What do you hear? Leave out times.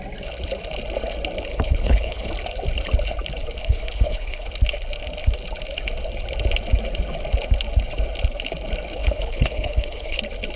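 Underwater sound picked up by a camera in its waterproof housing: a steady muffled rush of moving water.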